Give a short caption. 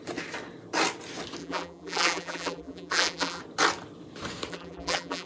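Craft trimmer scissors cutting through a plastic transfer sheet in a string of short, irregular snips, with the sheets rustling as they are handled.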